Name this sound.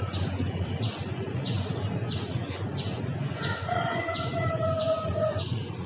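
chirping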